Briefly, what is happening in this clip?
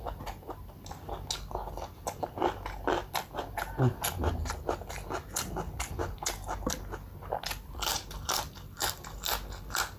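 Close-miked biting and chewing of crunchy food: a dense, irregular run of crisp crunches.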